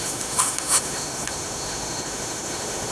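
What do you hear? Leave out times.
Insects chorusing in the woods, a steady high hum with a pulsing trill.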